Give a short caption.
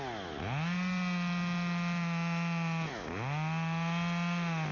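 Two-stroke chainsaw held at full throttle in four long bursts, the revs dropping briefly between them.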